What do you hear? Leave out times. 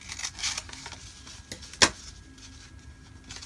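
Scissors snipping through folded paper, with paper rustling and being creased by hand in between. A few sharp clicks stand out.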